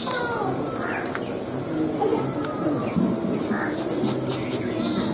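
Steady high-pitched chirring of insects, with a few faint knocks and faint distant calls.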